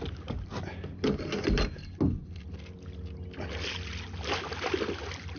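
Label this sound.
fish splashing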